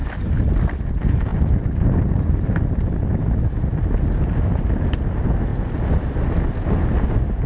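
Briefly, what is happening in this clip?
Wind buffeting an action camera's microphone on a mountain bike descending a dirt trail at speed, with rumble and small knocks from the tyres and bike over the ground.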